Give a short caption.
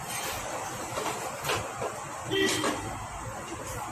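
Hand tools clinking and scraping on a Honda Activa scooter engine.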